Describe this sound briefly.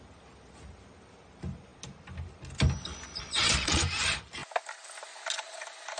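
Cabinet assembly work in short cut-together takes: a cordless drill driving screws, sharp nail-gun shots, and knocks and rattles of particleboard panels being handled.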